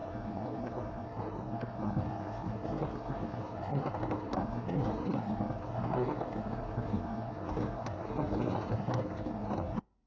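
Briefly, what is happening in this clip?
Off-road vehicle's engine running as it drives over a rough bush track, with scattered knocks and rattles from the bumps.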